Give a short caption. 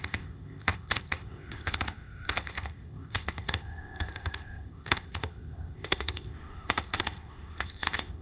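Paper wrapper of a Phano china marker (grease pencil) tearing as its pull-string slits it and the strip is unwound.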